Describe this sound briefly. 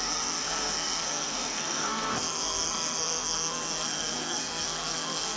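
Cordless electric beard trimmer buzzing steadily as it cuts a man's beard.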